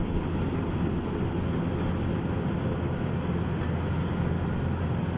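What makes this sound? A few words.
combine harvester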